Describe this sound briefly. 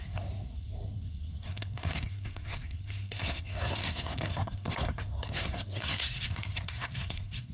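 Paper rustling and crinkling in irregular strokes as a folded instruction sheet is handled and unfolded, over a faint steady low hum.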